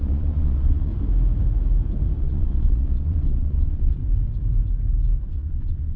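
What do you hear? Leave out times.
Engine and road noise of a 1966 Alfa Romeo Giulia TI (1.6-litre twin-cam four-cylinder), heard from inside the cabin as the car is driven.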